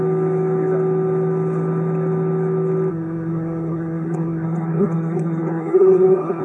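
Steady cabin drone of an Airbus A319 on the ground, its jet engines running at idle, a constant low hum with a few steady tones over it.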